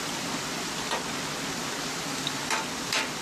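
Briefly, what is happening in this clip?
Churros deep-frying in hot oil: a steady sizzling hiss, with scattered clicks and knocks.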